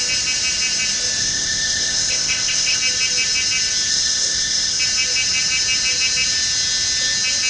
水上巷 桃米里, Nantou County - Cicadas cry
Cicadas cry, Frogs chirping, Insects called
Zoom H2n MS+XY
Puli Township, 水上巷28號, 7 June 2016, 18:54